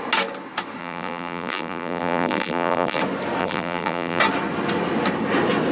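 Sharp, light clicks and knocks of steel square tubing and a magnetic welding square being set down and shifted on a steel table, about eight in all at irregular intervals.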